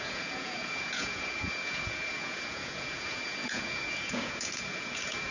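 Clicks and light knocks of an HP ProBook 450 G0 laptop's LCD panel and plastic display lid being handled as the panel is lifted out of the lid and laid face-down. A sharp knock comes right at the start, then about half a dozen lighter clicks and taps, over a faint steady high tone.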